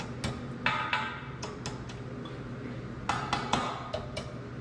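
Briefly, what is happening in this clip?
Small hammer tapping on a steel pipe joint and its sleeve, in short clusters of light metallic taps, to knock the joint into line before tack welding.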